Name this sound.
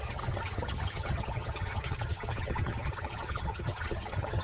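water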